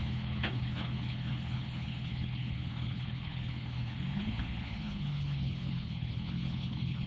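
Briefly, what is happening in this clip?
2017 Dodge Viper ACR's 8.4-litre V10 running at a steady low idle as the car rolls down a car-hauler ramp.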